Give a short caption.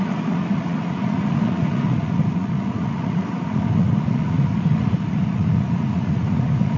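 A steady low rumble with slow swells in level and no distinct events.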